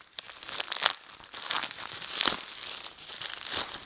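A small white packaging bag being torn open and crinkled by hand: irregular rustling and crackling, with sharper rips about a second in and about two and a half seconds in.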